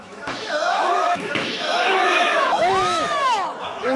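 Excited shouts and drawn-out exclamations from people watching an MMA fight, with a few short thuds mixed in.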